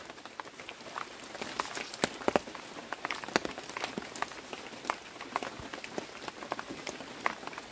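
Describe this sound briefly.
Rain falling, a dense patter of drops striking a nearby surface over a steady hiss.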